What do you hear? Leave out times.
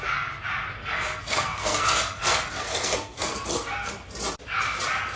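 Several dogs crunching dry kibble from stainless steel bowls.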